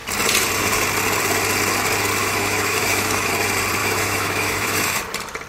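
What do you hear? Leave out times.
Sage electric citrus press running, its motor spinning the reamer cone while a lime half is held down on it under the lever arm.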